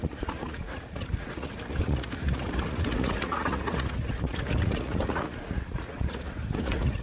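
Wind buffeting the microphone over a continuous rumble, with frequent sharp rattles and clicks from the ride over rough ground during a fast downhill run.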